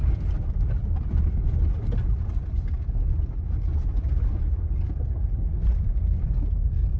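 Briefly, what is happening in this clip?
Inside the cabin of a 2016 Mazda CX-5 driving slowly over a rough dirt forest track: a steady low rumble of tyres, suspension and engine.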